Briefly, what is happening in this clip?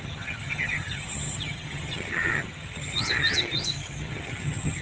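Birds calling: crows cawing now and then.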